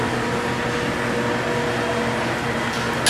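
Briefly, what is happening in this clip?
Electric gear motor of a stainless steel kettle's single-action agitator running with a steady hum.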